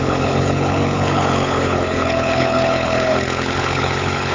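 Bajaj Maxima Z three-wheeler's engine running steadily as it climbs a steep grade, with a brief higher tone rising and falling in the middle.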